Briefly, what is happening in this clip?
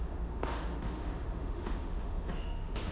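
Steady low rumble of a moving vehicle.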